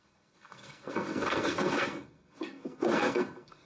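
Air fryer drawer and basket being handled and slid shut: two scraping, rattling stretches a little over a second apart, the second louder with a knock in it.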